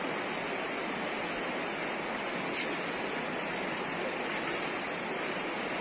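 Steady rushing of river water, with one short sharp click about two and a half seconds in.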